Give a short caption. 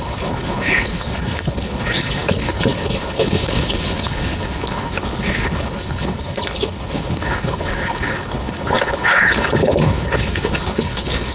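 House crows calling with scattered harsh caws while they feed.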